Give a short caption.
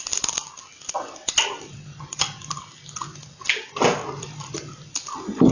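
Close-miked mouth sounds of chewing seafood-boil shrimp: wet smacks and many sharp clicks.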